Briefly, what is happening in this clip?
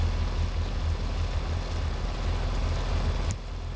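Boat engine running steadily under way, a low rumble with wind buffeting the microphone.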